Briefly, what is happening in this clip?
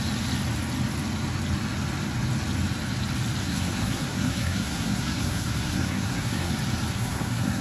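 Steady low motor hum with a rushing, fan-like noise, typical of a kitchen extractor fan running over the stove.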